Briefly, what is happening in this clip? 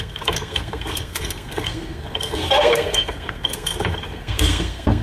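Hand socket ratchet clicking in short runs as it turns bolts in, with small metallic knocks from handling the tool and parts.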